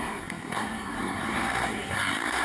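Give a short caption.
ATV engine revving up and down as it is ridden along a bumpy dirt trail, with rattles and sharp knocks from the machine going over the bumps.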